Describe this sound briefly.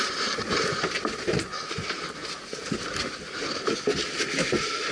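Someone crawling over loose rock and gravel in a tight mine passage: irregular scrapes, knocks and crunches of stone.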